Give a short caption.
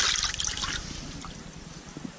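Water splashing and sloshing in a plastic bucket as a hand grabs a live tilapia.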